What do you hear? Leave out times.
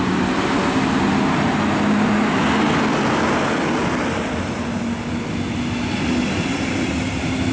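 Electric locomotive hauling double-deck regional coaches passing at speed: a steady hum from the locomotive comes first.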